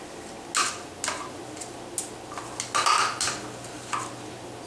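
Irregular sharp clinks and clicks of a metal spoon against a ceramic bowl while balsamic vinegar is poured into a seasoning paste, the loudest about three seconds in.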